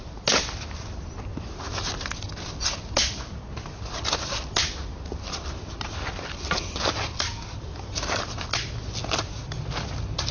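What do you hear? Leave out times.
Dry leaf litter and sticks rustling as they are swept and moved by hand on the woodland floor.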